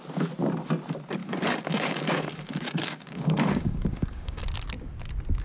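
Close handling noise of fishing gear in a plastic kayak: a dense run of rustles, clicks and light knocks for about four seconds, thinning out near the end.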